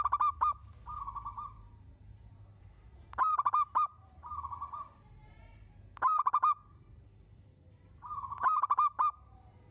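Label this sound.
zebra dove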